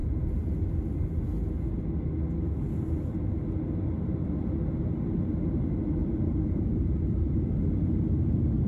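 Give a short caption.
Steady low cabin rumble of a Boeing 737-900ER taxiing, its CFM56-7B jet engines running, heard inside the cabin.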